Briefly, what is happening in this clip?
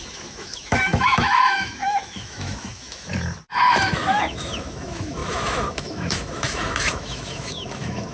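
Chickens: a rooster crowing.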